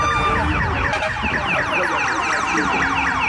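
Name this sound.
siren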